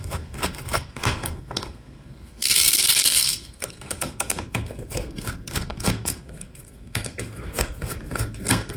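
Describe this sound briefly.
Small screwdriver taking out laptop motherboard screws: scattered light clicks and taps of the bit, screws and tools against the plastic chassis and board.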